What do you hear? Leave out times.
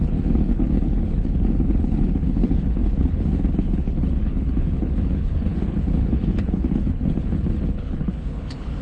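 A car's engine and tyre rumble heard from inside the cabin while driving.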